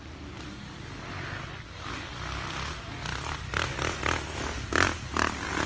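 Enduro motorcycle engine running under throttle as the bike rides down the dirt track, growing slightly louder, with a few short, sharper sounds between about three and a half and five and a half seconds in.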